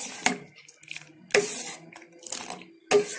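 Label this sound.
spoon and pan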